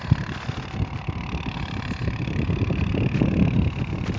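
CF Moto ATV engine running as the quad drives away through snow, heard under an uneven low rumble that swells about three seconds in.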